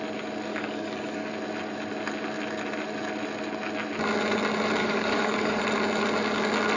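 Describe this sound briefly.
Homemade resistor-capacitor EDM (spark erosion) machine running: a steady hum with a hissing buzz of sparks eroding under the liquid dielectric.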